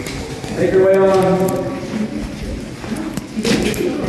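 Footsteps walking along a walkway, with a person's voice speaking briefly about a second in.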